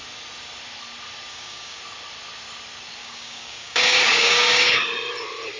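Angle grinder with a 6-inch cutoff wheel cutting into hardened cast iron: a faint steady hum at first, then about four seconds in a sudden loud second of grinding, after which the motor's whine carries on with lighter grinding.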